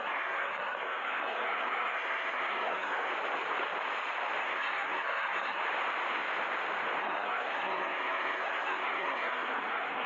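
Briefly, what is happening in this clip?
Sea waves breaking and washing against a rocky shore: a steady, even hiss of surf.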